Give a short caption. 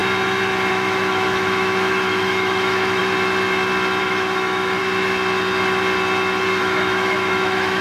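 Speedboat engine running at a steady speed, heard from on board: a constant, even drone that holds one pitch throughout.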